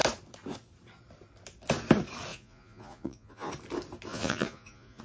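Knife slicing through the packing tape on a cardboard shipping box, with a series of sharp scrapes and rips, loudest about two seconds in, followed by the cardboard flaps rustling as the box is worked open.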